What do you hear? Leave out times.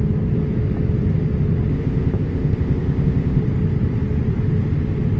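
Steady cabin noise of a Boeing 787-8 in flight: a loud, even rumble of its GEnx engines and the airflow, with a constant mid-pitched hum running through it.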